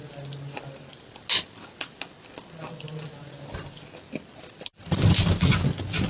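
Metal spoon digging and scraping through a crumb-topped layered ice cream dessert in a glass, loud and close to the microphone, starting about five seconds in. Before it, a quiet stretch with a faint low hum and one sharp click.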